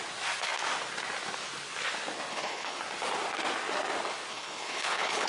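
Two large dance flags being swung through the air, a swish of fabric about once a second, the strongest about a second in and a pair near the end.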